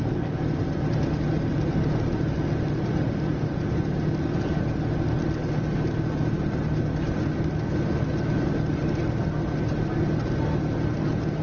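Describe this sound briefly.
Boeing 787-9's Rolls-Royce Trent 1000 turbofan and rushing airflow heard inside the cabin at a window seat during the climb: a loud, unchanging low noise with two faint steady whining tones over it.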